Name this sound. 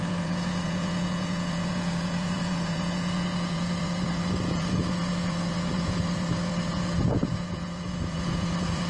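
diesel engine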